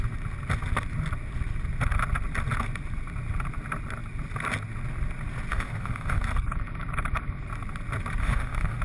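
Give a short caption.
Car driving over snow-packed road.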